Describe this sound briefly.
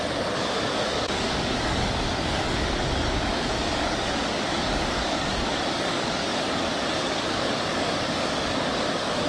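Waterfall pouring: a steady, even rush of falling water.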